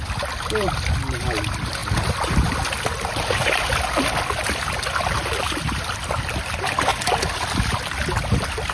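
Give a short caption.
Water splashing and sloshing, with faint voices now and then.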